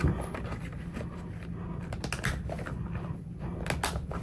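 Handling of a disc-bound paper planner: a few sharp clicks and taps of the pages and covers moving on the discs, with a faint rustle of paper.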